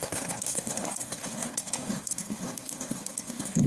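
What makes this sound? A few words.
horse hooves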